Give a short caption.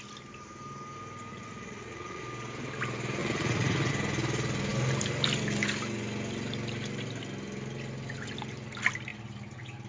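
Shallow water splashing and sloshing as a hand sweeps through a nearly drained concrete pond crowded with young great snakeheads (Channa maru), with draining water trickling underneath.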